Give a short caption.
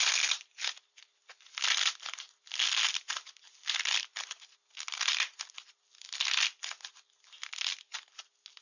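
Hardened coating on blue clay cracking and crunching as hands squeeze and pull the pieces apart, exposing the soft foam clay inside.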